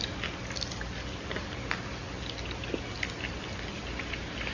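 Someone chewing a mouthful of sandwich: faint, scattered wet mouth clicks over a low steady room hum.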